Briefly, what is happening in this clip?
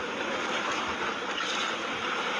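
Car driving over an unpaved dirt road, heard from inside the car: steady engine and tyre noise with occasional knocks from bumps in the road.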